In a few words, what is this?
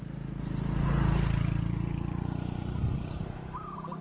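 motorcycle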